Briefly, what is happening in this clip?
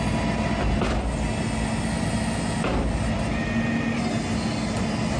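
Rollback truck's engine running steadily while its tilted bed lets a steel storage container slide to the ground, with four sharp knocks.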